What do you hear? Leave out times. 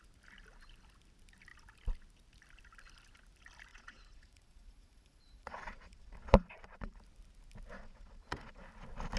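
Shallow seawater sloshing and splashing against a camera held at the waterline, with sharp knocks and clicks from handling.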